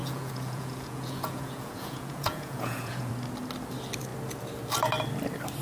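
Flat screwdriver prying a grease seal out of a motorcycle's rear wheel hub: scattered metal-on-metal clicks and scrapes against the hub, with a burst of sharper clicks about four and a half seconds in and a louder burst near the end as the seal comes free.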